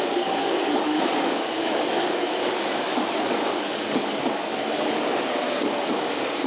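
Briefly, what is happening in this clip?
Meitetsu 1000/1200 series electric train at a station platform.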